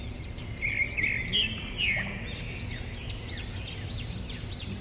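Several birds chirping and calling over steady rural background noise. The chirps are loudest about one to two seconds in, then settle into a quick run of short chirps, about three a second.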